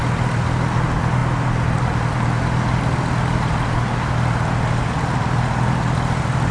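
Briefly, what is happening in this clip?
Steady low mechanical hum with several constant tones, unchanged throughout.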